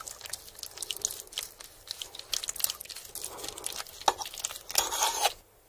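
A wooden fork cutting and prying through a large baked lasagna: close-miked crackling and soft squishing of the pasta layers and meat sauce. It stops about five and a half seconds in.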